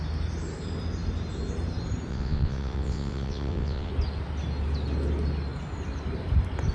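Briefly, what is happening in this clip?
Outdoor ambience: small birds chirping now and then over a low, steady rumble.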